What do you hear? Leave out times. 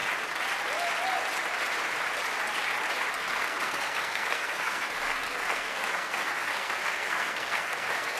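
Audience applauding steadily after a live performance, with a few short calls from the crowd scattered through.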